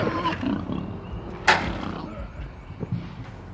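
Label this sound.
livestock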